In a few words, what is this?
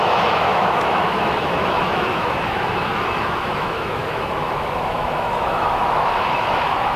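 jet engine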